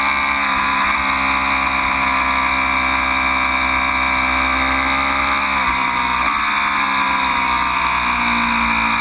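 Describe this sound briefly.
Ducati Panigale V4's V4 engine revving at racing speed, its pitch falling and climbing again several times, with a few sudden jumps in pitch as it changes gear, under a steady rush of wind.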